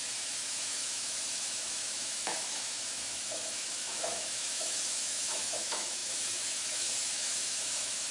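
Stock poured into a hot frying pan, bursting into a loud, steady sizzle as it hits. A few light knocks from the stirring utensil against the pan come now and then.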